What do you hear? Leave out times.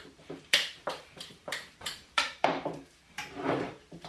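Fork clicking and scraping against a mixing bowl while mashing bananas for fritter batter: a run of irregular taps.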